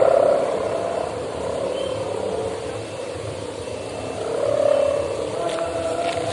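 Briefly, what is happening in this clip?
Kite hummer (sendaren) on a 4-metre kite droning in the wind.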